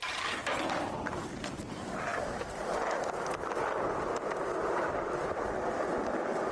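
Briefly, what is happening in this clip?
Skateboard wheels rolling over street pavement close to the microphone, a loud steady rumbling roar.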